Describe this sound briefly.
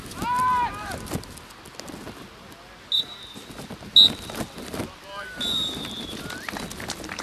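Voices shouting across an outdoor football pitch.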